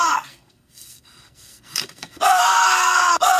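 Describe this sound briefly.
A teenage boy screaming at full voice, each scream held at an even pitch.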